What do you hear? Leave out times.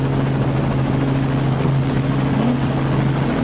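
Helicopter in steady flight, heard from on board: rotor and engine noise with an even low hum that holds one pitch.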